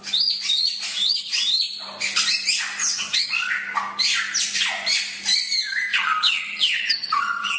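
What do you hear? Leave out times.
Samyong (golden whistler) singing continuously: a rapid, varied stream of sweeping, mostly falling whistled notes and harsher chattering calls, over a faint steady low hum.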